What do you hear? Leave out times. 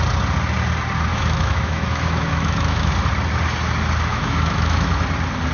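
Tractor diesel engines running steadily under load as a tractor-driven Shaktiman fodder harvester chops standing corn and blows the chopped silage into a trolley, one steady mechanical drone.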